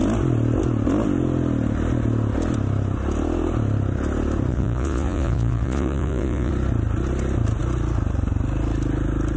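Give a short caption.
Dirt bike engine running while riding, its pitch shifting up and down with the throttle, with wind rush over the top.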